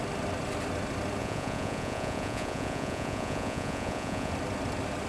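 Steady cockpit noise of a Boeing 737 full flight simulator: the simulated engine and airflow sound of a climb on the one remaining engine, after engine number 2 has been shut down for a fire.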